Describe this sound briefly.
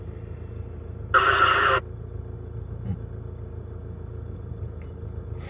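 Steady low rumble of heavy diesel engines idling and working, heard from inside a truck cab.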